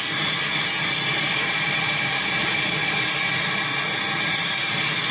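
Brazing torch flame hissing steadily as it heats a copper line joint before brazing.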